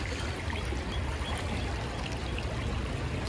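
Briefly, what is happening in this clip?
Creek water flowing and rippling with a steady rush.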